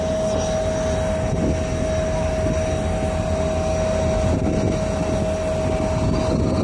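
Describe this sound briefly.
Airport apron noise around a parked airliner.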